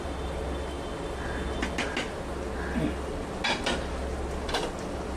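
Cookware clinking and knocking against a frying pan of simmering gravy: about eight short, sharp clicks at uneven intervals, the loudest just past the middle, over a steady low hum.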